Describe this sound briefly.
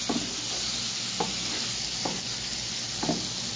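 Goat meat, peppers, tomato and laban sizzling steadily in a frying pan while a wooden spatula stirs.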